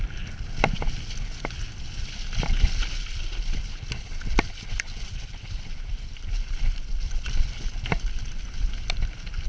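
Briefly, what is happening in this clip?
Mountain bike ridden along a muddy woodland trail, heard from a camera on the rider: a steady low rumble of wind on the microphone and tyres on mud, broken by frequent sharp clicks and rattles from the bike over bumps.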